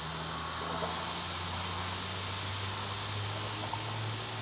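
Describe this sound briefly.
Steady hiss and sizzle of buttered hamburger-bun halves toasting on a hot wood-fired smoker grill grate, with a low steady hum underneath.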